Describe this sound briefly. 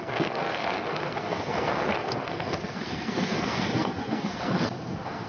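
Wind buffeting the microphone over water rushing and splashing against a small open fishing boat's hull as it runs through a choppy sea.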